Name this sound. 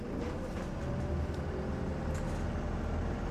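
bus engine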